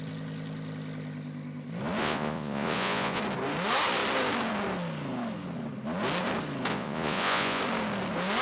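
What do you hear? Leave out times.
Lamborghini Huracán RWD's V10 through a Novitec aftermarket exhaust. First the tail of a drive-by fades with falling pitch.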